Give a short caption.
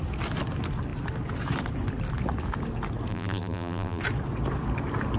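Stray cats eating close by from plastic food trays: irregular small clicks and crunches of chewing kibble, with a few faint high chirps.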